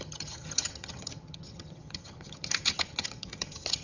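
A trading-card pack's wrapper being torn open and crinkled by hand: a run of irregular crackles, louder about a second in and again around three seconds in.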